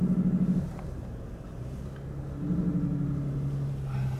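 Engine hum and road rumble heard inside a Toyota's cabin while driving. The hum is loud for about a second, drops away, and comes back around two and a half seconds in.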